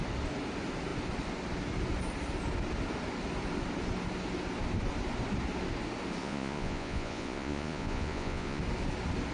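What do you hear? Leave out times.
Steady low rumble of moving air on the phone's microphone, with a faint steady hum underneath.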